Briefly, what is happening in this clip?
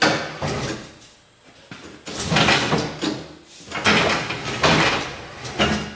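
Tire changer working a skid-steer tire bead over the steel rim with a tire iron.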